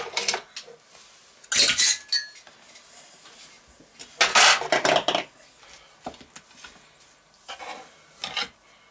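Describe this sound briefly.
Metal rotisserie spit and its forks clanking and clinking as the fork screws are undone with pliers and the spit is drawn out of a roast duck, with about six sharp metallic clanks and smaller clicks between them.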